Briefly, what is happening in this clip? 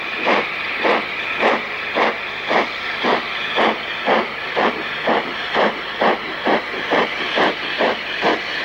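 Steam locomotive working hard uphill.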